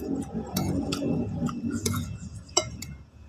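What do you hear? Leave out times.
A person chewing a mouthful of noodles and boiled egg with wet mouth sounds, in three stretches. Metal fork and spoon click against the ceramic plate now and then.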